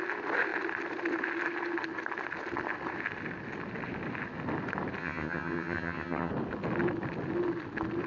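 Joyor S10-S electric scooter riding over loose gravel: tyres crunching on stones with rattling and small clicks, and a steady motor whine that fades for a few seconds midway and then comes back.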